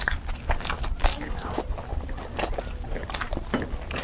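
Close-miked chewing and eating mouth sounds of a person eating rice and curry by hand, with many irregular wet smacks and clicks.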